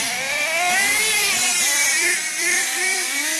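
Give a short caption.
Nitro RC monster truck's small two-stroke glow engine revving up and down over and over as it is driven, its high-pitched whine rising and falling with the throttle.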